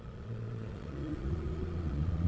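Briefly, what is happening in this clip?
Car running at driving speed, heard from inside the cabin as a steady low engine and road rumble.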